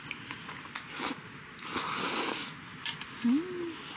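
Close-up mouth sounds of a person eating jjajangmyeon noodles: slurping and chewing in short noisy bursts, with a sharp mouth click about three seconds in. A brief rising hummed "mm" follows soon after.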